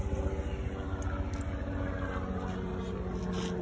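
Live-bait tank's recirculating pump running steadily with a low motor hum, while its spray head churns and bubbles the tank water.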